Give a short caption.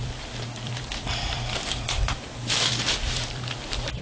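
Plastic drop cloth crinkling and rustling under hands as a bunched-up hoodie is squeezed together and bound with rubber bands, with a few sharp clicks, over a low steady hum.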